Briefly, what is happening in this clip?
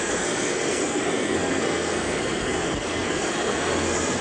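Jet airliner engines at high power as one aircraft after another takes off or lands: a steady loud roar with a thin high fan whine.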